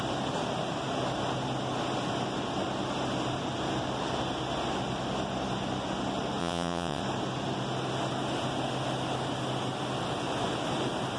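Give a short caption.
Delhi Metro train standing at an underground platform: a steady mechanical hum with a low tone.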